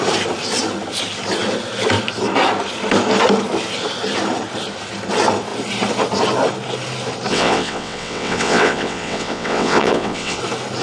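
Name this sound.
sewer camera cable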